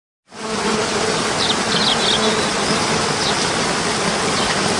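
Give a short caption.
Waterfall rushing in a steady hiss.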